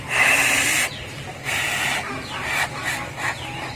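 Chickens clucking in a run of short, noisy calls, the loudest about half a second in.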